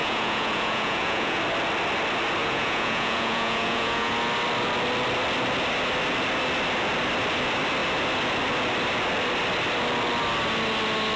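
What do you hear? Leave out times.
Model airplane motor and propeller heard on board, running loud and steady with a slightly wavering pitch under heavy wind rush on the microphone.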